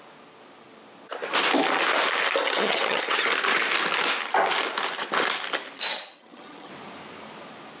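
Paper wrapping crinkling and rustling as a new motorcycle chain is unwrapped from it, with the chain's links clinking, for about five seconds starting one and a half seconds in. A short, bright metallic ping about six seconds in.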